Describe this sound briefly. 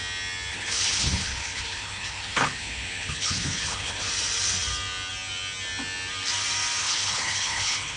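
Corded electric hair clippers buzzing steadily while cutting hair.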